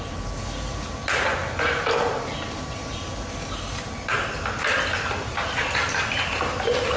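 Light knocks and clinks of hard objects being handled: a few separate ones at first, then a quick run of small taps and clicks in the second half.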